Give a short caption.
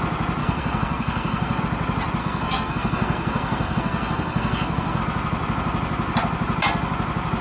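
Portable bandsaw sawmill's gasoline engine idling steadily.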